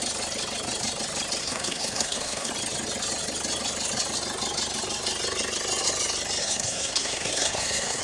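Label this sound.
diesel engine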